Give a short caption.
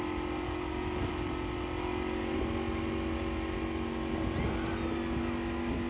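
Motorboat engine running at speed while towing a banana boat, with the rush of its churning wake.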